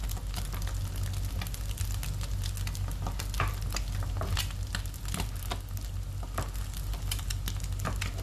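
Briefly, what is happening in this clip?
An egg frying in hot oil in a nonstick pan, sizzling with a constant stream of crackles and pops. A steady low hum runs underneath.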